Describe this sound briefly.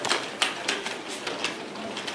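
Footsteps on a tiled floor mixed with the crinkling of a plastic carrier bag: a run of irregular clicks and rustles.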